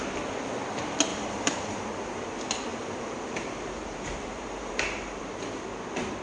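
Footsteps climbing tiled stairs: a handful of sharp clicks, roughly a second apart, over a steady background hiss.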